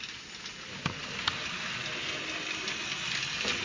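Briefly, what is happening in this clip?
Model trains running on the layout's track: a steady rattle and hiss of wheels and small motors.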